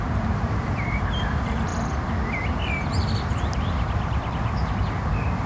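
Small birds chirping in short, scattered calls over a steady outdoor background hiss.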